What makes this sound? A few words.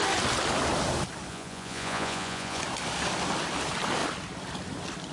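waves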